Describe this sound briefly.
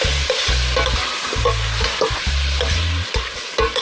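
A metal spoon stirs conch sautéing in a stainless steel pot.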